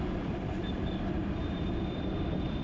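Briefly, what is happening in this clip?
Steady rumble of engine and road noise from driving through city traffic.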